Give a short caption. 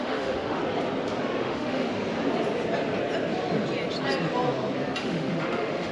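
Steady crowd chatter, many people talking at once in a large indoor exhibition hall, with no single voice standing out.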